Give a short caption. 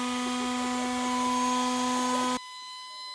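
Electric palm sander switched on, its motor whining up to a steady high hum under a loud rough sanding noise as it runs on a bald head.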